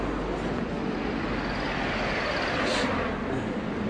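Road traffic beside the pavement: a car's engine and tyre noise swell as it drives past close by, loudest about three seconds in, over a steady traffic hum.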